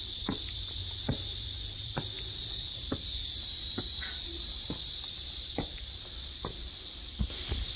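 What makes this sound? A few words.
cicadas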